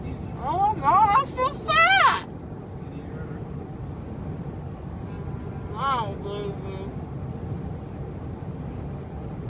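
Steady low rumble of road noise inside a moving car's cabin. Over it come high-pitched vocal sounds from a person, loudest from about one to two and a half seconds in, and a shorter one around six seconds in.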